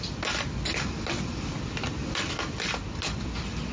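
Tarot cards being shuffled and handled, a string of irregular sharp card snaps and clicks, several close together about a second in and again past the halfway point.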